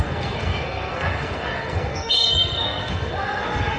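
A referee's whistle blows once, a high steady tone about half a second long, about two and a half seconds in, signalling the serve. Around it, dull thumps of a volleyball bounced on the hardwood gym floor and the chatter of the crowd echo in the hall.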